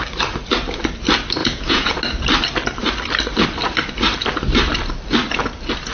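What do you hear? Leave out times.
Close-miked eating of a pork shashlik rolled in flatbread.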